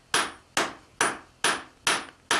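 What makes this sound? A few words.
hammer on anvil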